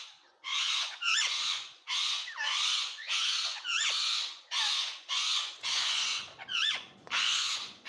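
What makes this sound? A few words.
parakeet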